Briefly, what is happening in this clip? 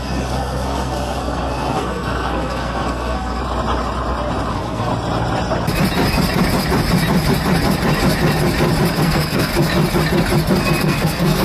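Case steam road locomotive (steam traction engine) working.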